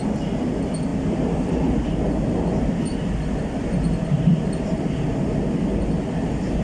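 Moscow Metro 81-765/766/767 'Moskva' train running between stations in a tunnel, heard inside the car: a steady rumble of wheels on rails and running gear.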